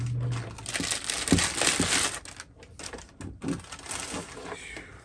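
Clear plastic packaging bags crinkling as they are pulled off an all-in-one water cooler's radiator and pump, loudest for the first two seconds or so, then quieter scattered rustles.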